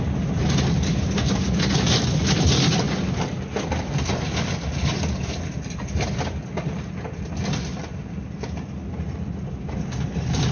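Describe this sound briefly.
Vehicle driving along a rough dirt road, heard from inside its open-sided cab: a steady low rumble of engine and tyres with frequent rattles and knocks from the bodywork.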